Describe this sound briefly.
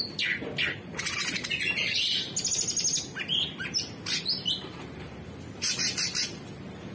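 Male orange-bellied leafbird (Chloropsis hardwickii) singing vigorously: a rapid, varied run of sharp chirps, whistled slurs and buzzy trills in bursts with brief gaps.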